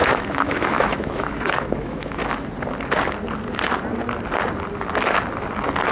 Cemetery, Pavia, Italy - walk at the Cemetery
walk at the Cemetery on the 2nd of November. Several people talking and walking on the gravel
2 November 2012